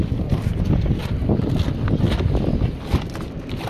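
Wind buffeting and handling noise on a handheld camera's microphone: a dense, loud rumble with many scuffs and rustles as the camera is moved about.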